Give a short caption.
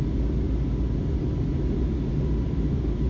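Steady cabin noise inside an Airbus A320neo in flight: a low, even rumble of engines and airflow.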